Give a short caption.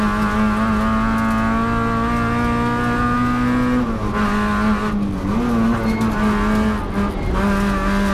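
Peugeot 306 Group A rally car's four-cylinder engine under hard throttle, heard from inside the cabin, its revs climbing and dropping through several gear changes.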